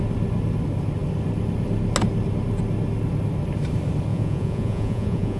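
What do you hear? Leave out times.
Car engine idling steadily, heard from inside the cabin, with a steady low hum.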